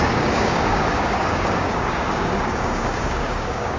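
Road traffic noise: a motor vehicle going by on the street, loudest at the start and fading away over the next couple of seconds, over a steady low rumble.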